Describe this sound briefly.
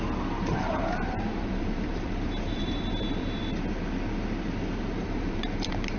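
Steady car engine and road noise heard inside the cabin through a dashcam microphone.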